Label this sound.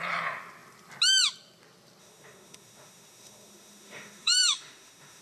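roe deer call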